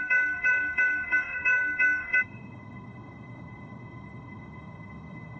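Railroad grade crossing bell ringing rapidly, about three strikes a second, that stops abruptly about two and a half seconds in, leaving only faint steady background noise.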